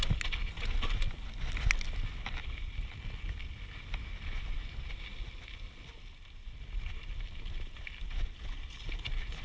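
Mountain bike riding over a rough, rocky dirt trail: wind rumbling on the bike-mounted camera's microphone, with scattered rattles and knocks as the tyres hit stones. It eases off briefly around the middle, about six seconds in.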